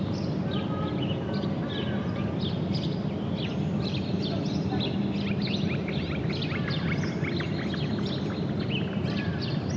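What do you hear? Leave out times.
Large flock of birds calling en masse: a dense chorus of many overlapping chirps and squawks over a steady low rumble.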